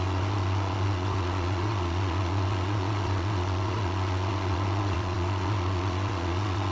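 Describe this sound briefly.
Bush WMNB712EW washing machine on its 1200 rpm final spin, drum and motor running at a steady high speed with a strong constant hum.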